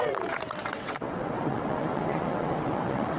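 Scattered clapping and calls from a small golf gallery for a holed birdie putt, cut off abruptly about a second in; after that only a steady outdoor background hiss.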